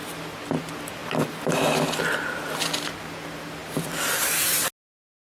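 Small mechanical clicks and rubbing as the opened Yashica Electro 35 GSN's shutter and advance mechanism is worked by hand, a few separate clicks with the loudest about one and a half seconds in. The mechanism lacks its shutter pad, so the latch doesn't catch and there is no clop. The sound cuts off suddenly about four and a half seconds in.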